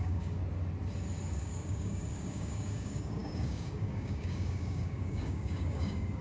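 MTR M-Train heard from inside the car while running at speed: a steady low rumble of wheels and traction. About a second in, a thin high wheel squeal rises over it for roughly two seconds.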